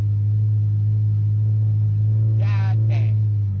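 Steady low drone of a car driving, heard from inside the cabin: a constant low hum from the engine and road. A short vocal sound near three seconds in.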